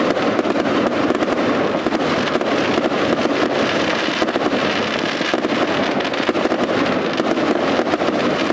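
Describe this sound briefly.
Fireworks display: a few single shell bursts, each with a long echoing tail.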